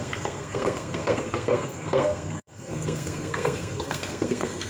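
A mixing utensil stirring and folding flour into thick chocolate cake batter, with irregular soft taps and scrapes against the bowl several times a second. The sound drops out for a moment a little past halfway.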